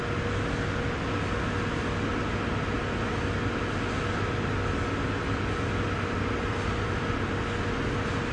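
Steady drone of running machinery with a constant hum tone held throughout.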